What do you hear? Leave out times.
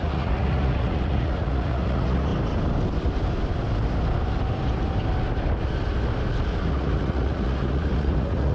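Onboard kart at racing speed: a steady rush of wind and road rumble on the kart-mounted camera, with the kart engine's faint whine rising and falling as it accelerates out of corners and lifts for braking.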